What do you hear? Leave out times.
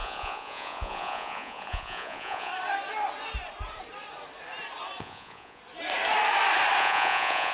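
Football match sound: shouts and scattered dull thumps of the ball being kicked.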